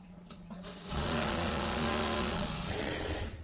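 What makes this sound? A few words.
sewing machine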